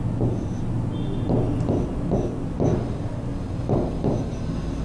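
Marker pen writing on a whiteboard: a string of faint, short strokes and taps at irregular intervals as letters are written.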